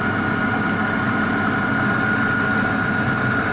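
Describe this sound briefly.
Breaded chicken pieces frying in hot oil in a pan, a steady sizzle, with a few sharp clicks of a metal fork against the pan.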